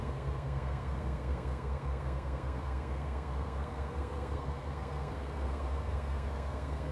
鐵漢堡, Lieyu Township - Underground tunnels
walking in the Underground tunnels, Abandoned military facilities
Zoom H2n MS +XY
金門縣 (Kinmen), 福建省, Mainland - Taiwan Border, 4 November 2014, 08:51